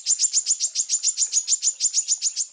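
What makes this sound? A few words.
sunbird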